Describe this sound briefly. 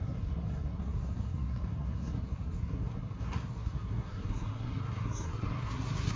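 ATV engine running at low revs, its note rising and falling with the throttle on rough trail.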